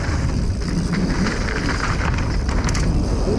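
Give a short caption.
Wind buffeting an action camera's microphone on a fast mountain-bike descent, mixed with the rumble of tyres on a dry dirt trail and sharp clatters from the bike over bumps.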